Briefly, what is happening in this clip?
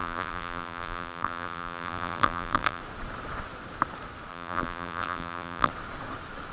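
Muffled road and rain noise heard through a camera's waterproof case on a moving bicycle: a steady hiss scattered with many sharp ticks and taps.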